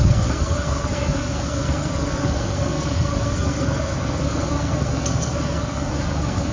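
Steady low rumble and hiss of outdoor background noise, with a brief louder low thump just after the start.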